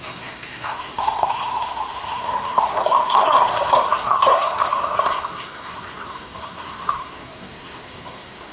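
Tea pouring in a thin stream from a small red clay teapot into a tall ceramic cup, a steady splashing for about six seconds. It thins to drips as the pot is tipped back, with a last drip near the end.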